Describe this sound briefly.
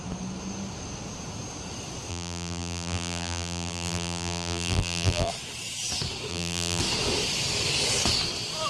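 Wind rushing over the microphone and bike tyres rolling on packed dirt while riding through a dirt-jump trail, the rush swelling and fading in waves, with a few sharp knocks.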